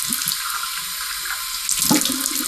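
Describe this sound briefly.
Kitchen tap water running into a sink and splashing over a vacuum filter being rinsed by hand, with uneven splashes as the filter is turned in the stream.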